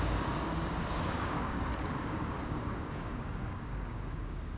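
Steady street traffic noise, a continuous rumble and hiss of passing vehicles.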